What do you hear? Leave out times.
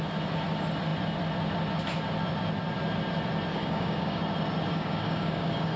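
NSW 82 class diesel-electric locomotive 8253 running as it draws slowly past, hauling a failed BHP train.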